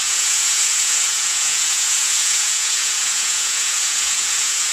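Chicken and onion shashlik skewers sizzling steadily in butter ghee on a hot cast-iron grill pan while being pressed down with metal tongs.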